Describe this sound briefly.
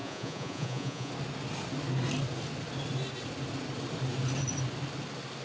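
Steady background hum and hiss.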